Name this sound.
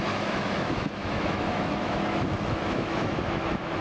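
rail maintenance machine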